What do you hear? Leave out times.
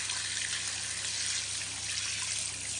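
Tap water running steadily, splashing onto hands and a baby squirrel monkey as it is washed in a sink, with a steady low hum underneath.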